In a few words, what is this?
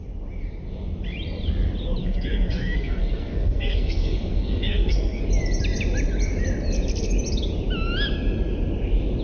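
birds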